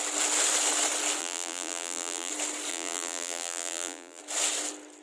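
A clear plastic bag crinkling and rustling as a lump of soap dough is pulled out of it, dense for about four seconds, then two short rustles near the end.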